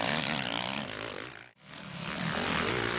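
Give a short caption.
Motocross dirt bike engines revving hard, their pitch rising and falling as the riders throttle on and off through the course.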